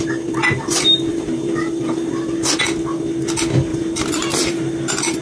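Spoon and dishes clinking: about a dozen short, sharp taps as a spoon scrapes chili paste from a bowl onto a ceramic plate of fish and mushrooms, with a steady low hum underneath.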